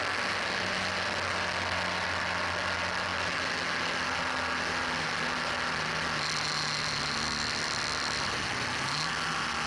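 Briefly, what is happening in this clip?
BMW R1200S's boxer twin engine under way on a race track, its revs falling and rising again and again through the corners, under a heavy rush of wind and road noise.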